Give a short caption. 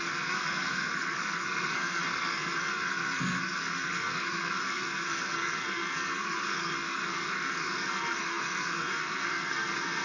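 Steady static-like hiss with a faint steady hum underneath.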